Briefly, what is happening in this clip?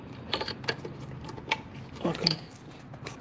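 Scattered clicks and light knocks of hands working a plastic wiring connector into place on an engine.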